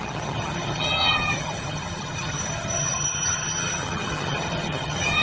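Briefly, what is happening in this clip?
Stray kitten mewing.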